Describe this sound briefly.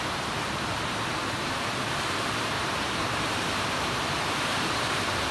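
Steady, even hiss with no breaks, knocks or rhythm.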